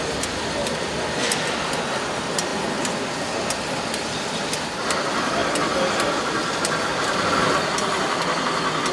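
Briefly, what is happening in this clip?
Exhibition hall ambience: a steady wash of crowd noise and background voices.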